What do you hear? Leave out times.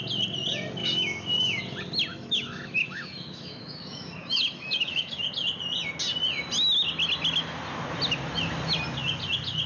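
Oriental magpie-robin (kacer) singing.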